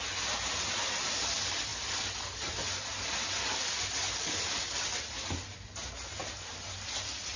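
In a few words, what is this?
plastic wrap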